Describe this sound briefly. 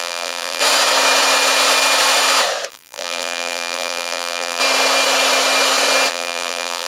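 Hair dryer running steadily, blowing hot air onto glue to soften it, with a thin high whine over the rush of air.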